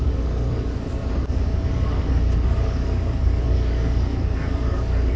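A steady low rumble, the loudest sound, with a few faint metal clicks of a lock pick being worked in the keyway of a doorknob lock.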